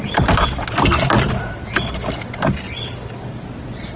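Keys jangling and clicking at the ignition of a Mitsubishi Pajero TR4, loudest in the first second and a half, then only faint sounds. The ignition is switched on with the engine not yet started.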